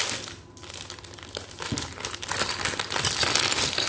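A crinkly plastic toy wrapper being crumpled and worked open by hand. The dense crackling eases about half a second in, then builds again and is busiest near the end.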